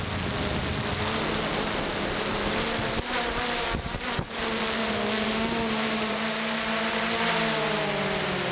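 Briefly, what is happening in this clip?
DJI Phantom 1 quadcopter's motors and propellers whining close to the drone-mounted camera, over heavy wind rush, with the pitch wavering up and down as it manoeuvres.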